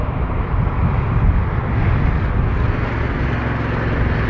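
Steady low rumble and roar of aircraft noise on an airfield apron, with no distinct events.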